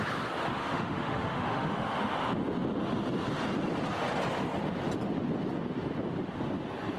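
Four jet engines of an Airbus A340 airliner running at takeoff power during the takeoff roll, a steady rushing roar mixed with wind buffeting the microphone. The roar changes abruptly about two and a half seconds in.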